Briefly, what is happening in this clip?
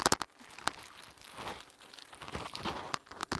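Cloth rustling and crinkling as a stitched fabric sleeve is handled and laid out on a table, with irregular sharp clicks and taps.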